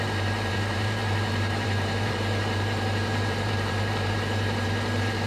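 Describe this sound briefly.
A steady low droning hum with a thin high tone held above it, unchanging throughout.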